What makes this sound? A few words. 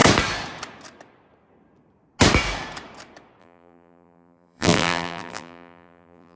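rifle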